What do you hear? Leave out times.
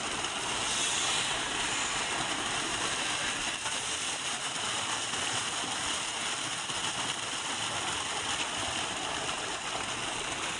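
Water pouring and splashing from inflow pipes into a concrete trout raceway.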